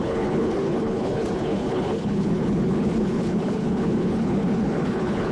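Motorrodillo, a motorcycle-powered rail cart on ball-bearing wheels, running along railway track: the motorcycle engine runs steadily while the metal wheels click and rattle on the rails.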